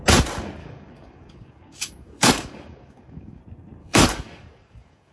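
Three shotgun shots fired over the water, about two seconds apart, with a fainter sharp click just before the second shot.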